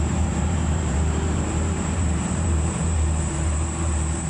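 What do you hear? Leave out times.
Hino 500 dump truck's diesel engine running steadily and loudly as the truck drives past.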